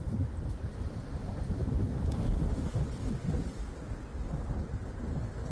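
Strong wind buffeting the microphone: a gusty low rumble that rises and falls unevenly.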